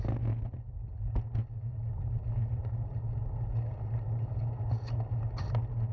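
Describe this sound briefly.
Road rumble and wind noise from a bicycle ride, picked up by a handlebar-mounted GoPro.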